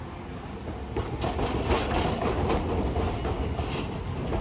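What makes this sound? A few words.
tram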